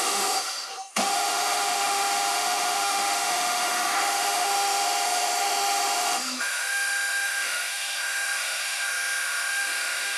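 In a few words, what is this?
metal lathe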